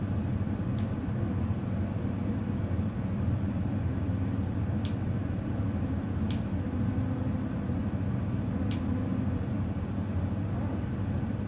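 Small nail clipper snipping through a Doberman puppy's claws: four sharp, short clicks spaced a few seconds apart, over a steady low background hum.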